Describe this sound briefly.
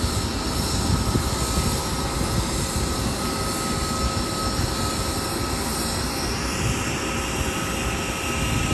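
Jet aircraft engine noise: a steady whine of a few held tones over a broad rumble, with no break.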